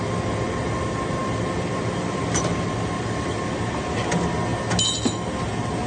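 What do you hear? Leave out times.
Hydraulic power unit of a metal-chip briquetting press running, a steady hum with a whine on top.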